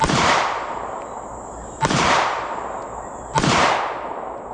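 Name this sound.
pistol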